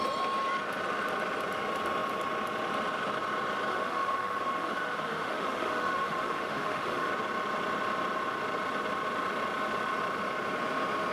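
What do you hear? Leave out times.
Lodge and Shipley metal lathe running steadily with a constant whine, while a threading tool chamfers the corners of a steel hex-head bolt.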